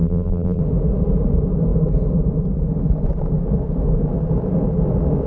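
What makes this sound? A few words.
wind noise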